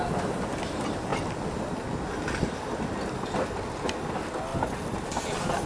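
Old tram rolling slowly over depot track, a steady rumble of steel wheels on rail with a few irregular clanks as the wheels cross rail joints and switches.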